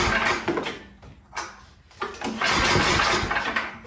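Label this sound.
snowblower engine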